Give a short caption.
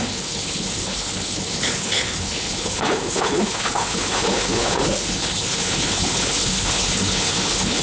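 Sliced onion sizzling steadily in hot oil in a frying pan, the first stage of a pepper sauce.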